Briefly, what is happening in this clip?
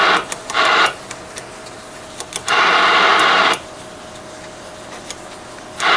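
Loud hiss of receiver static from a Pearce Simpson Cheetah sideband CB radio's speaker. It cuts off abruptly and comes back several times, with scattered faint clicks.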